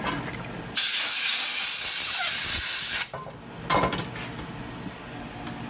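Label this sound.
air blow gun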